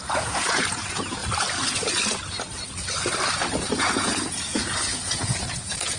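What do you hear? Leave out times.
Tall grass rustling and swishing against a person moving through it on foot, with sloshing and splashing in shallow muddy water.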